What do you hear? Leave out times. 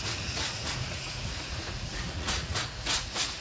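Southern Pacific diesel locomotives working under load in a coal train pass close by.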